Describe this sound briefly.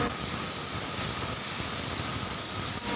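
Compressed-air spray gun hissing loudly into the open die of a 120-ton die casting machine, the spraying step of the casting cycle.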